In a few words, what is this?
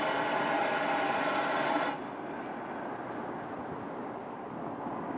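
steam whistle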